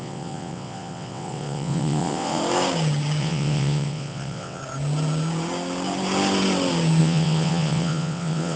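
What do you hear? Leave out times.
Alfa Romeo Giulia Super's newly rebuilt four-cylinder twin-cam racing engine, heard from inside the cabin, revving up and dropping back over and over with gear changes.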